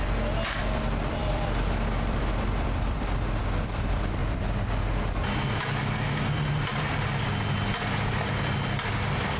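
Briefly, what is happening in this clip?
Diesel engine of a crawler-mounted boring rig running steadily while it drills.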